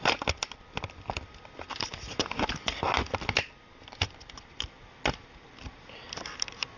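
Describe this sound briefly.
Handling noise.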